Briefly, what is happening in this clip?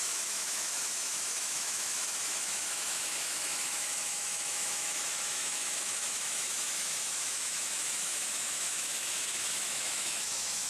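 Cappellotto CapStreet water-jet road-marking removal truck blasting paint off the asphalt: a loud, steady hiss.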